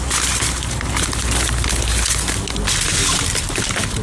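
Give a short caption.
Hands working a damp soil, clay and seed mix in a plastic tub for seed balls: irregular gritty crackles and rustles.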